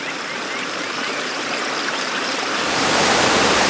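A river rushing over rocks: a steady wash of water noise that grows louder about three seconds in.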